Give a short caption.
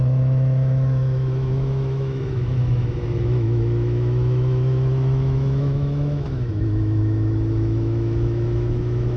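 Suzuki Hayabusa inline-four engine running under the rider on a twisty road, its pitch climbing and falling as the throttle is worked through the bends. It drops abruptly a few times, with a steady rush of wind and road noise underneath.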